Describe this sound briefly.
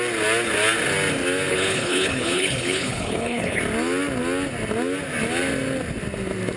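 Yamaha V-Max 700 SX snowmobile's three-cylinder two-stroke engine revving hard under load while climbing through powder, its pitch rising and falling quickly with the throttle.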